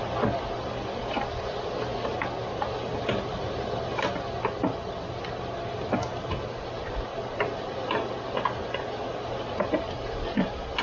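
Irregular light clicks and taps of a hand tool prying at a plastic wiring-harness clip on a radiator cooling fan, over a steady low hum.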